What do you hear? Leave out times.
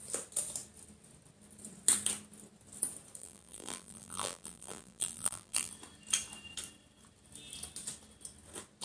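Close-miked chewing of crispy fried food.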